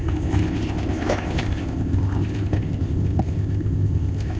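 Boat engine running at a steady drone, under a wash of wind and water noise.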